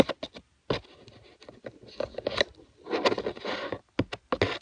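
Packaging being handled during an unboxing: scraping and rustling with irregular sharp clicks and knocks, busiest about three seconds in.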